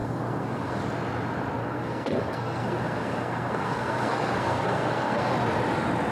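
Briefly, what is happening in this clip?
Road traffic: a slow queue of cars and trucks running and idling, a steady wash of engine and tyre noise.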